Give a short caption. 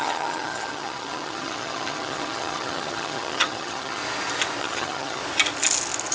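Steady mechanical hum, with a few light clicks and taps as a bare instrument cluster circuit board is handled and hooked up to its power harness on a wooden bench.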